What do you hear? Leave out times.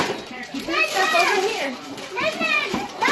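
Several young children chattering and calling out in high, excited voices over one another.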